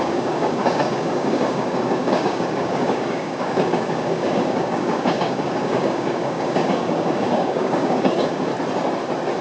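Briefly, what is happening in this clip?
Yoro Railway electric train running along the line, heard from inside the rear cab: a steady rumble of wheels on rail.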